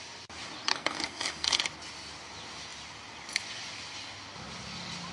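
Black umbrella's canopy rustling and crinkling as it is handled, with a cluster of quick crackly rustles about a second in, the loudest part, and a single sharp click about three and a half seconds in.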